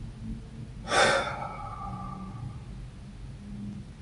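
A person's single short sigh about a second in, against near silence.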